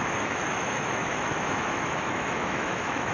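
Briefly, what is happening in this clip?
MAN B&W auxiliary diesel generator engine running under load, a loud, steady, dense noise with no clear beat or pitch.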